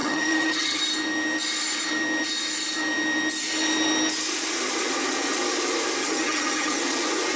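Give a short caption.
Homemade disc sander powered by a washing-machine motor, running with a steady hum and whine while steel stock is pressed against the abrasive disc.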